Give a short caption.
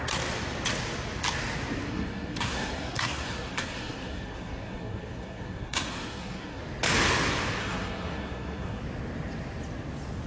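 Honour guard rifle drill: about a dozen sharp knocks and slaps from rifle butts and boots striking a hard floor, irregularly spaced, each echoing in a large hall.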